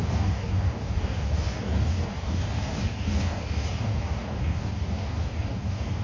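BNSF diesel locomotives on double-stack freight trains working hard up a steep grade: a steady low rumble, with wind on the microphone.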